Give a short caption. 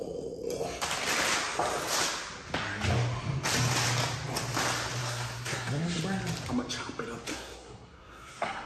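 Paper food wrappers crinkling and rustling as fast-food breakfast items are unwrapped by hand and set on a plate, in short repeated bursts.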